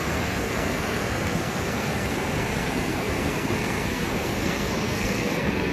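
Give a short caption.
Stream swollen by typhoon rain, rushing in a steady, unbroken roar of water.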